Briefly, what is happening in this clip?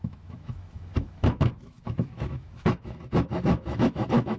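Narrow drywall (gyproc) jab saw cutting through plywood by hand, one rasping stroke at a time.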